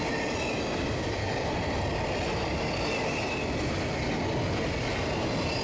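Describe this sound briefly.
Intermodal freight train's double-stack cars rolling past, a steady rumble of steel wheels on rail with faint high wheel squeal drifting in and out.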